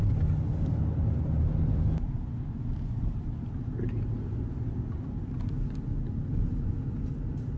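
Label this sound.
car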